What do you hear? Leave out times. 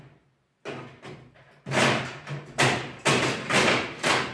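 Wooden ceiling boards and battens being knocked and pried loose from below with a long steel pry bar during ceiling demolition: repeated sharp knocks and bangs in irregular clusters with short pauses between them.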